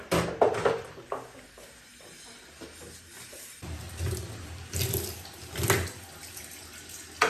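Kitchen sink sounds: water running from a tap, with a few short knocks early on and sharp clinks about five and a half seconds in and near the end, like dishes or utensils handled in the sink.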